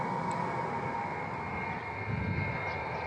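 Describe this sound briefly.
Distant jet airliner engines whining steadily.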